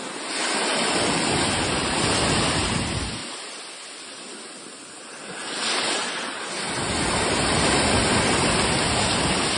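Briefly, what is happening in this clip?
Ocean surf: waves breaking and washing in.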